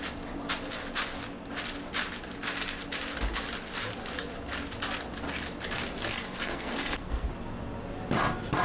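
Parchment paper crinkling and rustling as it is pressed down by hand over soft cheese in a stainless steel pan, over a steady low hum. Near the end, sharper knocks as the metal pan is handled.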